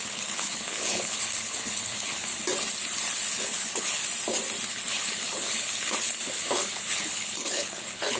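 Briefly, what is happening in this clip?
Chopped onions and green chillies frying in oil in a pan: a steady sizzling hiss.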